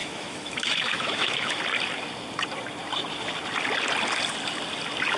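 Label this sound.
kayak paddle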